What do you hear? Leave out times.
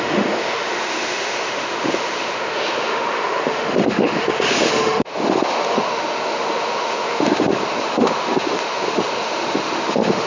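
Wind noise on the microphone and water lapping against a kayak's hull, steady throughout.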